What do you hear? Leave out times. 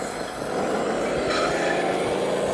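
Radio-controlled wheel loader running, a steady engine-like drone with a pitched hum.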